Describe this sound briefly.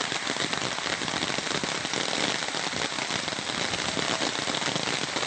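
Hail and rain pelting the ground in a loud, steady patter of countless small, sharp hits.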